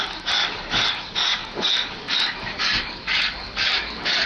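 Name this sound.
animal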